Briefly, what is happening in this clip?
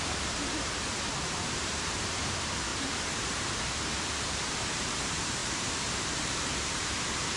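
Fukuroda Falls, a large waterfall partly frozen over, with water still pouring down its rock face: a steady, unbroken rushing.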